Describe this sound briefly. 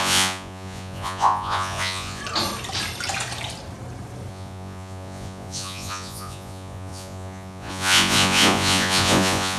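A wet cloth is dipped and wrung over a basin of water, dripping.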